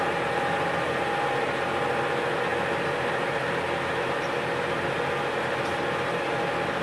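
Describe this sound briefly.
UMM-20 hydraulic testing machine running under load as it slowly compresses a wooden cube across the grain: a steady motor-and-pump hum with several constant tones.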